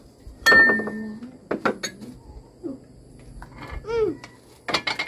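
Spoon and ceramic bowls clinking as rice is served from a pot: one sharp, ringing clink about a second in, then a few lighter knocks, with a child's brief voice and a rustle near the end.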